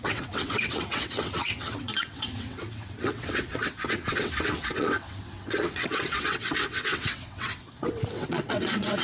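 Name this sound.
dish scrubbing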